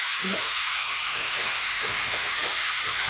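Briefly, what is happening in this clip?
Laser cutting machine running, with a loud steady hiss of rushing air that does not change throughout.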